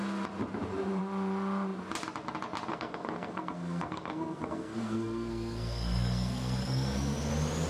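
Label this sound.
car engine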